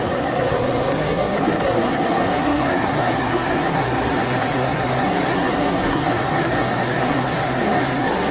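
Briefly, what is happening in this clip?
Go-kart engine running continuously as the kart is driven round a track, its pitch climbing as it speeds up and dropping several times as it slows.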